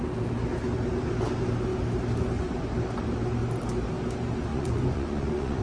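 Steady low mechanical hum of a parking garage's background, with a few faint light clicks from handling the light tube and wiring.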